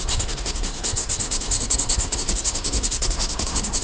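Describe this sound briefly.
A drawing pencil scratching across sketchbook paper in rapid shading strokes, soft and dry.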